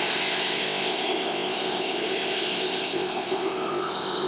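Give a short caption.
Sikorsky S-92A helicopter running on the ground, its twin GE CT7-8A turboshaft engines giving a loud, steady turbine rush with a slowly wavering hiss.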